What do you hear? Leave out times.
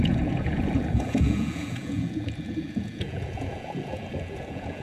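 Scuba regulator breathing heard underwater.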